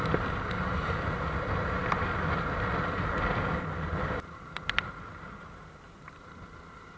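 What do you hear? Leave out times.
Motorcycle riding on a wet road, with wind and engine and tyre noise rumbling heavily at a mount-level microphone.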